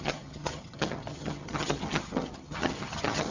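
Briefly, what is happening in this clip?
Rapid, irregular taps, knocks and rustles of scrolls and books being handled and shifted on a wooden shelf.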